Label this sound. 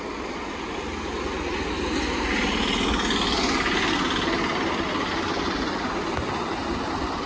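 floodwater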